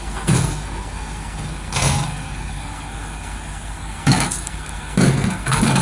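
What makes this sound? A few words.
boat engine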